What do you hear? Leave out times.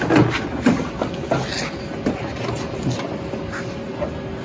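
Scattered light knocks and rubbing as a large-format printer is handled and lowered onto its stand, the hard plastic and metal parts bumping together.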